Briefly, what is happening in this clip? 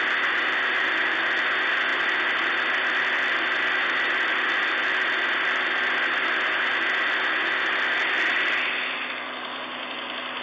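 A 12 V DC motor spinning the fan and gears of a K'nex model turbofan, a steady whirring whine.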